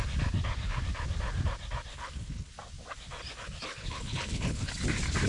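A hunting dog panting hard in quick, rhythmic breaths, about four or five a second. The panting fades for a couple of seconds midway, then picks up again near the end.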